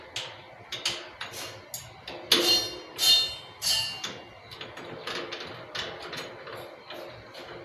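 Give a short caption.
Metal clinks and ticks from a satellite dish's mounting clamp on its steel pole as the dish is handled and tightened.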